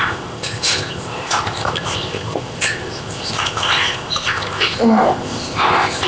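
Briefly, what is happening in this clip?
Liquid hair-care concentrate being poured into a plastic pump sprayer, with irregular drips, splashes and small clicks and knocks of plastic bottles being handled.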